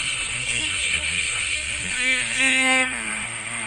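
A flying insect buzzing close to the microphone, one loud continuous drone that wavers up and down in pitch and stops abruptly at the end.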